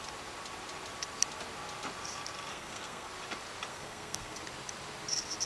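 Powered railroad switch setting back: the switch machine and moving points give several sharp clicks and ticks over a steady hiss. A faint steady whine stops about two and a half seconds in.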